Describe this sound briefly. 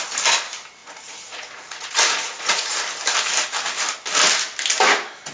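Clear plastic packaging bags rustling and crinkling in irregular bursts as parts are pulled from them and moved about in a cardboard box.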